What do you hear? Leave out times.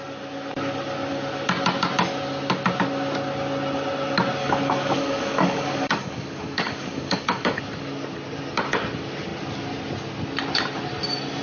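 Wooden mallet striking a chisel as it chops mortises into a softwood beam: sharp knocks in quick runs of two to five, with short pauses between runs. A faint steady hum runs underneath.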